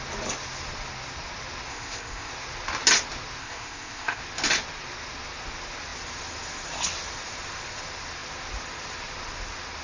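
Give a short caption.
A few scattered knocks and clinks of gear being handled and moved about.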